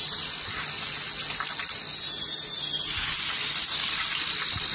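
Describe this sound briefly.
Insects calling in a steady, shrill high chorus.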